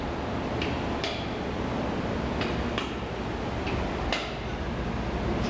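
BMW K1200LT's inline-four engine idling steadily, with about seven sharp clicks at irregular intervals over it.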